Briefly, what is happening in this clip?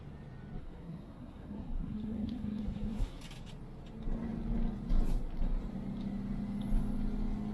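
Road vehicle driving downhill on a mountain road: steady engine and road rumble.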